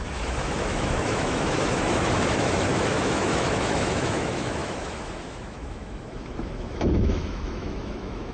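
Rushing wind-and-sea noise at sea swells over a few seconds, then fades. A sudden heavy, low thump comes about six and a half seconds in and is the loudest sound.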